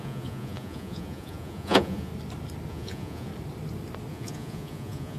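Car driving slowly, heard from inside the cabin: a steady low engine and road hum. A single sharp knock comes about one and a half seconds in.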